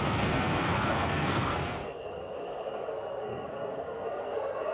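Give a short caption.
F-15E Strike Eagle's twin jet engines in afterburner during takeoff and climb-out.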